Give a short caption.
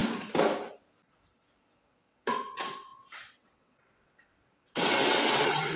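A few sharp knocks and clunks.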